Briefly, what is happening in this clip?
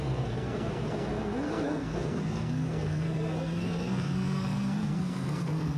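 Off-road race car engines revving up and down as they drive the dirt circuit, the pitch rising and falling with throttle and gear changes.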